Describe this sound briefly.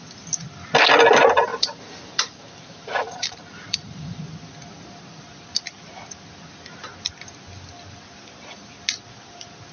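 Light clicks and taps of small toy cars being handled and turned over in the hands, scattered and irregular.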